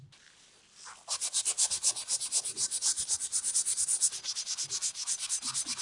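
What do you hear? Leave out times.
Old steel hatchet head being scrubbed by hand.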